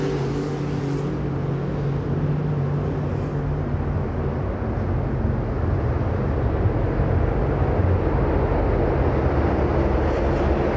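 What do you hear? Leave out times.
Dirt late model race cars' V8 engines running hard around a dirt oval in a heat race, a continuous loud engine noise from the pack.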